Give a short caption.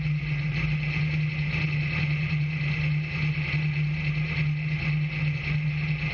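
Brisca F1 stock car's V8 engine idling steadily while the car sits stationary.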